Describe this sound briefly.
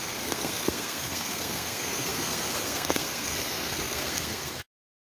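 Heavy rain falling steadily, with the rush of running water.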